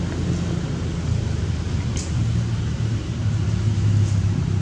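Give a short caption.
Steady low engine-like hum running throughout, with a couple of faint clicks.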